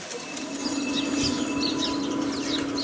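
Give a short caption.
G-scale LGB model train of Rhaetian Railway coaches rolling along garden-railway track, with many small rapid clicks from the wheels over the rail joints.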